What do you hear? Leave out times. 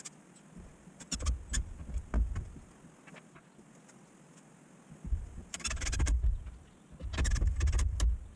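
Handwork on a wooden table frame.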